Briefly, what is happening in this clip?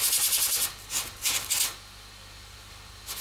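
Paintbrush scrubbing black oil paint onto a painting board in many quick back-and-forth strokes, a dry scratchy rasp.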